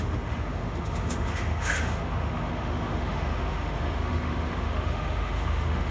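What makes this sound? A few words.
truck engine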